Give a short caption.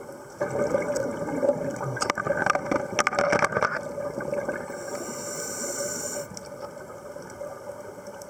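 Underwater sound of a scuba diver breathing through a regulator.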